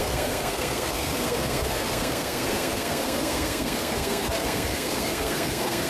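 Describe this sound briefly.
Waterfall's rushing water, a steady, even noise with no let-up.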